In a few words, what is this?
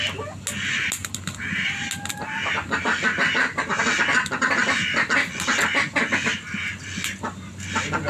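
duck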